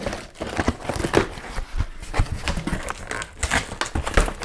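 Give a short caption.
Packing tape being peeled and torn off a cardboard shipping box, with the cardboard flaps crinkling and scraping. It comes in irregular bursts with a few sharp loud rips.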